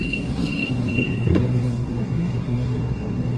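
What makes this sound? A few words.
electric train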